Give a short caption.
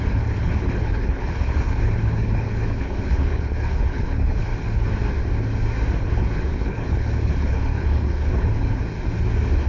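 Jet boat under way at a steady pace: an even engine drone with rushing water and wind noise, no change in speed.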